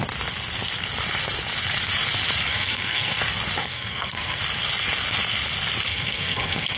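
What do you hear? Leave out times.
Food frying in a wok over an open wood fire. First come sparse crackles and pops from the melting butter and the fire.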